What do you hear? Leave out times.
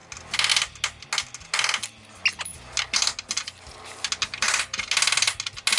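Hand hammer striking sheet steel in irregular runs of sharp metallic blows, knocking the spot-welded remnants of the old floor pan off a VW Beetle's tunnel and cross member.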